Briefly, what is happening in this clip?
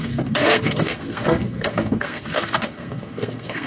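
Rustling and light knocks of cardboard boxes and boxed medicine packs being handled and unpacked, in short irregular clicks and scrapes.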